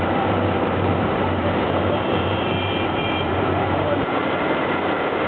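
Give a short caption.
Fire engine running during firefighting, under a steady loud rush of noise.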